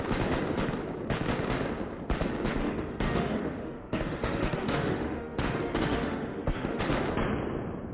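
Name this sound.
firecrackers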